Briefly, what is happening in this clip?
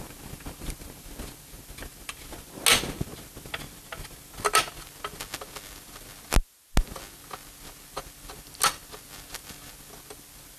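The white plastic top cover of a Controlli MVE515 valve actuator being handled and lifted off.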